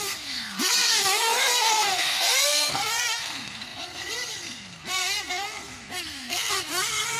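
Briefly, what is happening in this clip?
Reds R5T nitro engine in a 1/8-scale Losi 8ight-T 3.0 truggy, revving up and down over and over.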